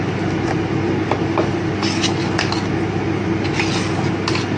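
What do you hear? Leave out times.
A steel spoon stirring thin dosa batter in a steel bowl, with scattered light clicks of the spoon against the bowl.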